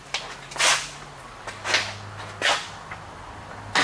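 A handful of separate sharp clicks and taps, about six at uneven intervals, from the milling setup, over a faint steady machine hum that drops slightly in pitch about a second in.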